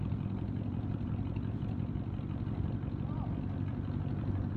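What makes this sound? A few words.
car engine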